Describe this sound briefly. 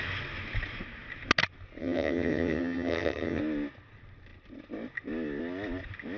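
Enduro motorcycle engine revving hard in repeated rising and falling surges as the rider works the throttle and gears, heard from an onboard camera.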